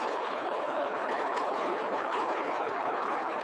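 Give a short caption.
Tennis balls struck by rackets and bouncing during a rally in an indoor tennis hall: several sharp pops at uneven intervals.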